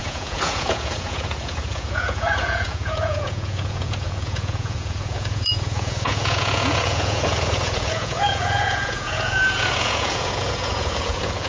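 A rooster crowing twice, the second call longer and ending on a slight rise, with a sharp ringing clink a little before the middle and a smaller click just after it.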